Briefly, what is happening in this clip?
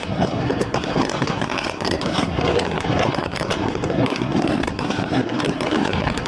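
Fireworks display.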